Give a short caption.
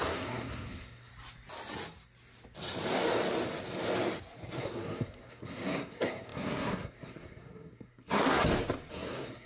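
A cardboard shipping box being handled, rubbed and slid over a wooden floor by gloved hands, in a series of rustling, scraping stretches.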